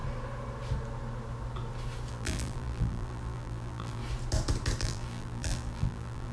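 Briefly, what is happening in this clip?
Computer keyboard being typed on: faint, scattered key clicks in short clusters, over a low steady hum.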